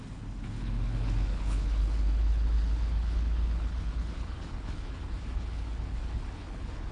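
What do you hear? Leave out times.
Road vehicle noise from heavy trucks and traffic.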